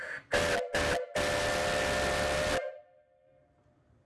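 Three-chime brass steam whistle on a live-steam boiler, pulled by its cord: a soft puff, two short blasts, then one long blast of about a second and a half. It sounds a chord over the rush of steam, and the chord hangs on faintly for a moment after the steam cuts off.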